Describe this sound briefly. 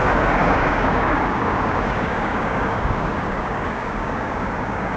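Cars passing on a city street: two swells of engine and tyre noise.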